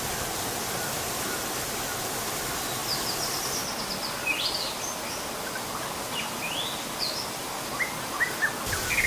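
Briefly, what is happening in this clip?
Steady rushing of a waterfall, with small birds chirping briefly now and then.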